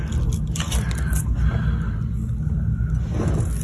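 Parrot biting and tearing at a head of raw cabbage: faint, irregular small crunches and leaf-tearing crackles.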